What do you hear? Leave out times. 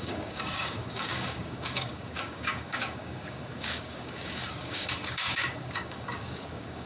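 Ratchet wrench with a socket clicking in short runs, with metal clinks of tools and bolt, as the bolt at the pivot of an iron handle is tightened. The clicks come irregularly, with pauses between.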